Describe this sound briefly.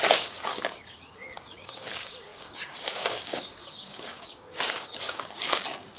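Baking paper and aluminium foil crinkling in scattered short bursts as they are handled, with a knife cutting into a roasted ox hoof. Quiet.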